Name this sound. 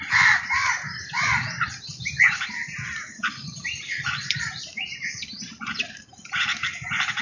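crow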